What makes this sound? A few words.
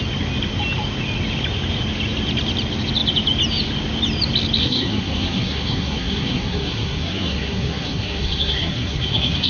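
bird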